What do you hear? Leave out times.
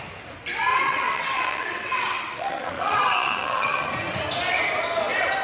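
Basketball dribbled on a hardwood gym floor, bouncing repeatedly, with untranscribed voices in the gym throughout.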